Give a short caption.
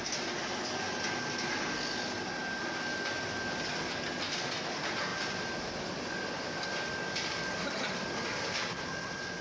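Stainless-steel crayfish washing and blanching machine running steadily, its conveyor and rollers carrying crayfish through. A constant high-pitched whine runs over the machine noise.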